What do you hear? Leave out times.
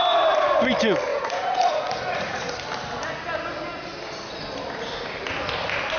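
Indoor volleyball play: players calling out to each other over the thud of ball contacts, echoing in a large gymnasium.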